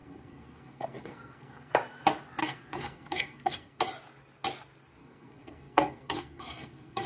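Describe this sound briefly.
Raw ground pork being mixed and stirred in an aluminium wok.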